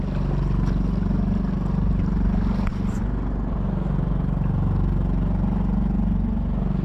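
Honda 2.3 HP four-stroke outboard motor running steadily at a constant speed.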